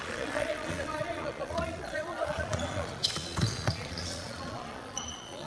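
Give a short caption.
A basketball bouncing on a hardwood gym floor during a game, with players and spectators calling out and the echo of a large hall.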